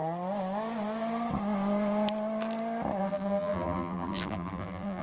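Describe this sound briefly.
Mini Countryman S2000 rally car's turbocharged four-cylinder engine revving hard, its pitch climbing and dropping again and again through gear changes and lifts for the hairpins.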